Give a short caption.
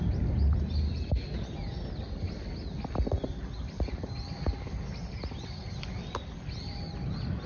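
Outdoor ambience with small birds chirping faintly and repeatedly over a steady low rumble, broken by a few sharp clicks.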